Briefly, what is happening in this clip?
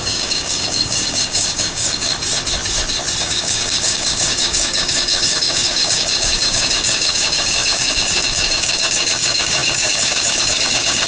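Antique Haynes model stationary steam engine, single horizontal cylinder of 2-inch bore and 2½-inch stroke, running fast and smoothly with rapid, even exhaust beats.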